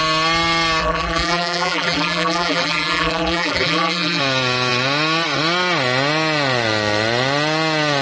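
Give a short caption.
Stihl MS381 two-stroke chainsaw cutting through a large log at full throttle.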